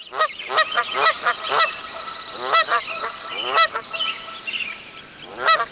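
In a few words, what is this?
bird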